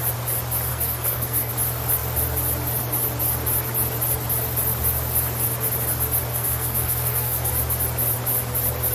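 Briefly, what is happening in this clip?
High-pitched insect chorus chirping in rapid, steady pulses, over a constant low hum.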